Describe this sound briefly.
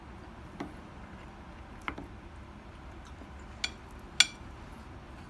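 A black spoon clinking and scraping against a white ceramic plate as rice is scooped up: a handful of separate sharp clinks with short ringing.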